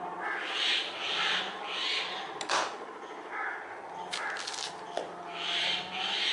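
A crow cawing, three calls about half a second in and two more near the end. A little after two and a half seconds in, a sharp click as a knife is set down on a plastic cutting board, followed by crackling as orange peel is torn off by hand.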